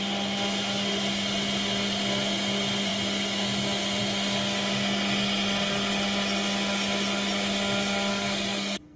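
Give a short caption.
Air-cooled 3.5 kW HQD spindle of a CNC router running steadily with a constant whine, its bit carving a relief into a board.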